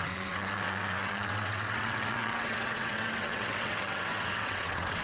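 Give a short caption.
BMW R1200S's air/oil-cooled boxer-twin engine running hard on track, its pitch stepping and sliding up and down with throttle and gear changes through the corners. Heavy wind rush over the fairing-mounted microphone sits on top of the engine throughout.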